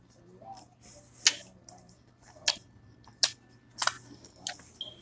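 Close-up chewing of a mouthful of taco, with about half a dozen sharp, wet mouth smacks and clicks scattered through it.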